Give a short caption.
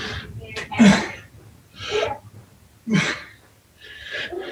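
A person breathing hard during exercise.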